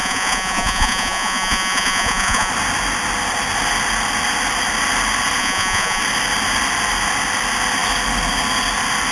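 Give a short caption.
Snowmobile engine running at a steady cruising speed along a trail, heard from on board, with a steady rush of noise over the hum.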